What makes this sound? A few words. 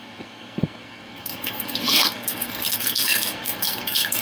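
plastic wrapper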